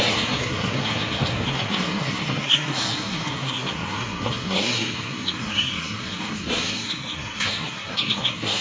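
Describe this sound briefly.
Chicks peeping: short, high, downward-sliding peeps in small scattered runs, over a steady low background rumble.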